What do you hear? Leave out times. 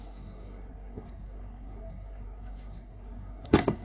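Hands handling a motherboard.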